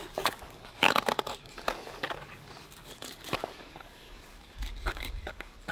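Knife crunching and crackling through a paddlefish's fin and cartilage as the fins are cut off, with a dense run of sharp cracks about a second in and scattered ones after.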